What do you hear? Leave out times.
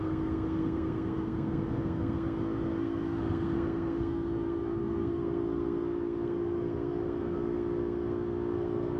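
Motorcycle engine running at a steady cruise in its break-in phase, with wind noise on the microphone; the engine note holds steady and creeps up slightly in pitch over the stretch.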